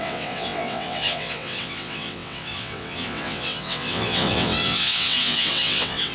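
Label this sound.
finches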